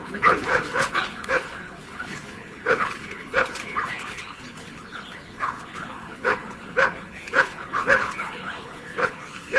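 Dogs barking and yipping faintly, many short barks at irregular intervals.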